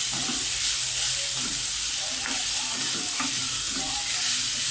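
Shredded cabbage sizzling in a little oil in a nonstick frying pan over high flame, stirred and turned with a spatula, with a few soft scrapes of the spatula against the pan.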